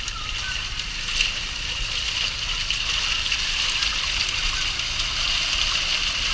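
Water splashing and sloshing as a catch of horse mackerel thrashes in a net being hauled alongside a boat, over a low steady rumble.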